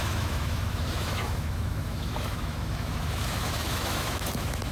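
Boat engine running with a steady low rumble under the hiss of water washing along the hull and wind on the microphone. A few sharp clicks come close together near the end.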